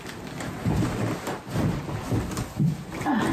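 Cardboard box being pulled off a plastic-wrapped item: scattered scraping and rustling of cardboard and plastic, with a louder knock near the end.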